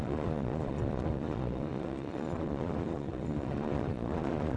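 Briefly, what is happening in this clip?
Strong wind buffeting the microphone in uneven gusts, over the steady rumble and faint whine of the Airbus A300-600ST Beluga's turbofan engines as it taxis at low power.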